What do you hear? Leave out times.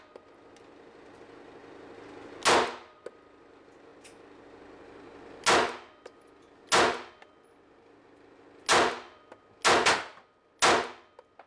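A 9mm pistol firing about twenty single shots, each a sharp crack with a short echoing tail.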